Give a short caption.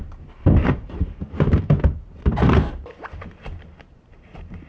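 Household storage things being handled.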